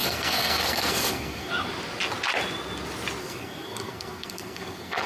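Handling noise as equipment is held and shifted against a wooden mounting board and a cordless drill is picked up: rustling for about a second and a half, then three separate sharp clicks. The drill is not yet running.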